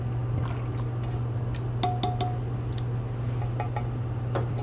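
A tin can of evaporated milk being emptied into a saucepan of milk: light metallic clinks and taps of the can against the pot, with a short ringing clink about two seconds in and a few softer ticks later. A steady low hum runs underneath.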